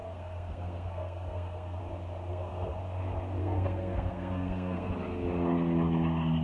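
A motor running nearby: a steady low hum with an engine note that grows louder from about halfway through and sinks slightly in pitch near the end.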